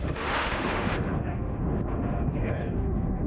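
Freefall wind buffeting the camera's microphone: a loud, steady rumble, with a brief brighter rush about half a second in.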